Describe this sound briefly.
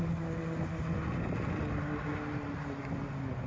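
Jet ski engine running steadily under load to drive a FlyHero water-jet board.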